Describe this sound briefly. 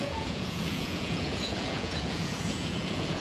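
Freight train wagons rolling past, a steady loud rumble of steel wheels on the rails with clickety-clack over the rail joints. A faint high wheel squeal comes in now and then.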